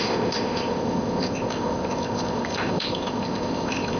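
Worcestershire sauce shaken from a glass bottle into a bowl of ground meat: a few faint drips and light clicks, two of them close together near the end.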